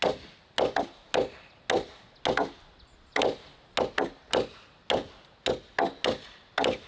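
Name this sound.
knife chopping wood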